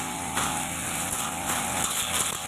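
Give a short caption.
Backpack brush cutter engine running steadily while its blade cuts light grass, the engine note wavering up and down.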